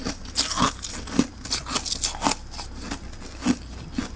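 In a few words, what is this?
freezer frost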